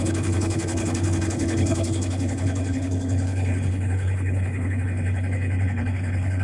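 LG top-loading washing machine's electric drive motor running and turning its belt pulley, a steady loud low hum. A higher whirring layer drops away about three and a half seconds in.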